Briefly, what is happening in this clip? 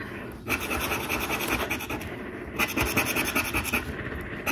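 A plastic scratcher tool scraping the latex coating off a scratch card in quick back-and-forth strokes.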